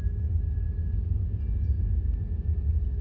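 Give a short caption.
Steady low rumble of an Airbus A320 heard from inside the passenger cabin.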